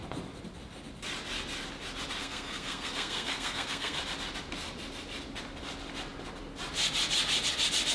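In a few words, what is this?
paintbrush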